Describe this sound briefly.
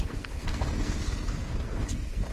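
Mountain bike descending dirt singletrack: wind buffeting the camera microphone and tyres rumbling over dirt and leaves, with frequent clicks and rattles from the bike over roots and rocks.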